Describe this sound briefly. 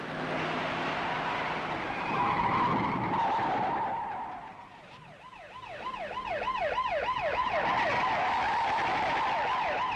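A car speeding up with its engine and tyres rising in level.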